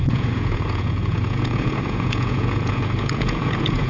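Snowmobile engine running with a steady low drone while riding. A sharp knock comes just after the start, and a few fainter clicks follow.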